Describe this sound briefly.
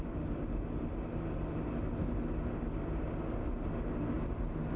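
Porsche engine heard from inside the cabin, pulling hard through the gears, its pitch climbing and dropping back several times at each shift, over steady road and tyre noise.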